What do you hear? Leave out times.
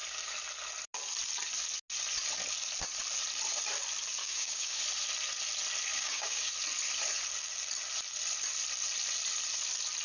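Cauliflower florets frying in an aluminium pressure cooker: a steady sizzle, with the light clink and scrape of a metal slotted spoon stirring them.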